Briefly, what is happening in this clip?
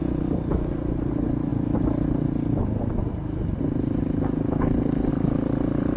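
Dual sport dirt bike engine running under way from the rider's own bike, holding a steady note that eases off briefly a few times as the throttle is rolled off and back on. Occasional knocks and clatter come from the bike riding over rough ground.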